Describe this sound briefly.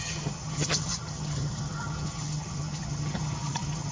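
Steady, high-pitched buzz of forest insects, unbroken throughout.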